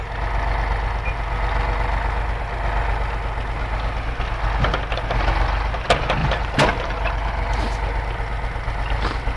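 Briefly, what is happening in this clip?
Ural timber truck's engine running steadily while its hydraulic loader crane loads logs.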